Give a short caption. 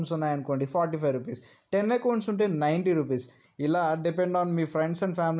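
A man talking in Telugu, explaining, with two short pauses, over a faint steady high-pitched whine.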